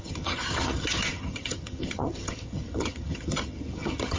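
Pages of a large hardcover picture book being turned by hand: faint paper rustles and soft flicks, several in quick succession.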